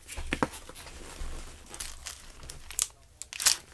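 Wrapper or sleeve packaging crinkling and tearing as it is handled by hand, in a few short spells, the loudest about half a second and one and a half seconds in.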